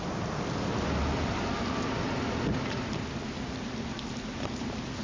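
Heavy rain falling steadily on a city street and pavement, an even hiss.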